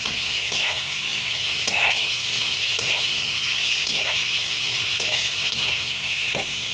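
Raw boneless chicken pieces sizzling steadily in a little oil in a pan. A metal slotted spatula stirs and scrapes them about once a second.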